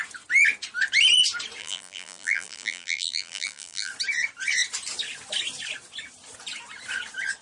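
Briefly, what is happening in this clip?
Cockatiel mating calls.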